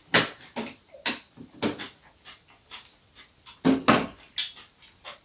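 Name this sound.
plastic bag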